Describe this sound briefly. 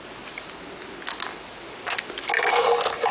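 Scattered sharp clicks and taps of a Stanley ratcheting screwdriver, its metal shaft and bits being handled on a wooden table.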